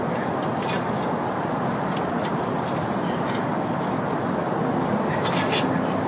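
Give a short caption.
Steady low background hiss, with a few brief faint voices and scattered light clicks.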